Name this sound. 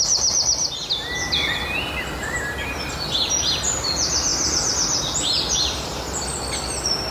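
songbird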